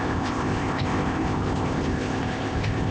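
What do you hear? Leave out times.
Heavy flatbed tow truck's engine idling steadily, with a few faint ticks over it.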